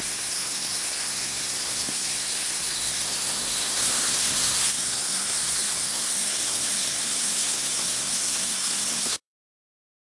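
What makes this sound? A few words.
waterfall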